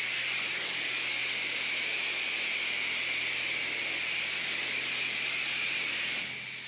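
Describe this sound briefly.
Car wash bay high-pressure spray wand blasting mud off the bay floor: a loud, steady rushing hiss over a constant pump hum.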